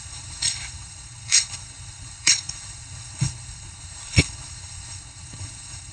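Small thread snips cutting off excess tied thread: two sharp snips about a second apart, then a softer knock about a second later.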